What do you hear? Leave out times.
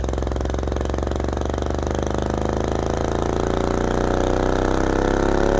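Dayton Audio Epique E150HE-44 5.5-inch subwoofer driver, unenclosed, playing a very low sine tone from a signal generator at high cone excursion, with a buzzy, engine-like overtone on top.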